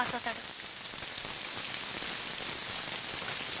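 Heavy rain falling steadily and pouring off a roof edge, an even continuous hiss.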